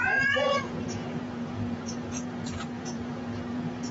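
A small dog gives one short, high-pitched whine near the start, over a steady low hum.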